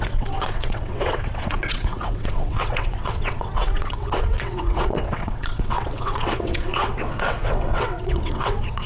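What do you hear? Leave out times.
Close-miked mouth sounds of someone chewing and crunching a mouthful of chicken salad with raw sliced onion: irregular wet clicks and crunches all the way through.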